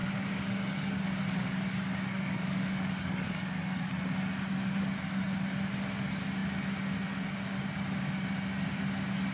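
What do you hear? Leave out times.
Self-propelled forage harvester chopping maize for silage, with the tractor hauling its trailer alongside: a steady engine drone over a wide rushing noise.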